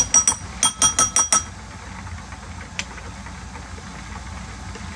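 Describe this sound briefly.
Metal spoon tapped against a hard rim, knocking mayonnaise off into the bowl.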